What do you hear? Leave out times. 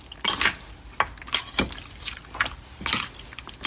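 Metal chopsticks and a metal spoon clinking and scraping against a ceramic plate while tossing spare ribs in their marinade, in irregular sharp clicks.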